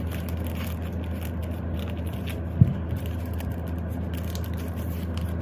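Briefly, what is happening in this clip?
Clear plastic photocard sleeves in a ring binder crinkling and rustling as cards are handled and slid in, with one sharper click late on, over a steady low hum.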